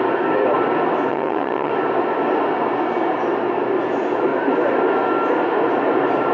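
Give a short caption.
CB radio receiver hissing with steady band noise and static on an open skip channel, no strong station coming in, with faint garbled distant voices and a thin steady whistle buried in the hiss.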